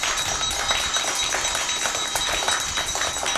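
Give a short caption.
Many hands clapping together in a dense, steady round of applause.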